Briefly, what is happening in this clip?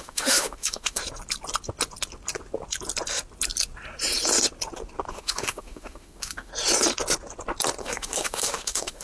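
Close-miked chewing and crunching of spicy seafood, with many irregular wet mouth clicks.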